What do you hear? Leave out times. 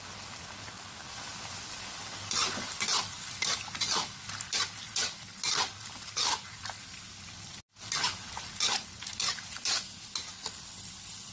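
Cuttlefish sizzling in sambal in a pan, with a spatula scraping and clacking against the pan in many short strokes as it is stirred.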